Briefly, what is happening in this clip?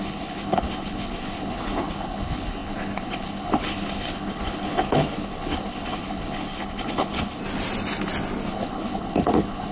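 Small parts of a Ryobi AP Power 8000 spinning reel's spool and drag stack being handled during reassembly: scattered sharp clicks and taps.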